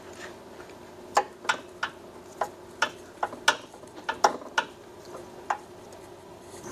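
Hose-clamp pliers and a spring hose clamp on a transmission cooler line clicking and clacking as the clamp is squeezed and slid back along the hose: about a dozen sharp, irregular metal clicks, starting about one and a half seconds in.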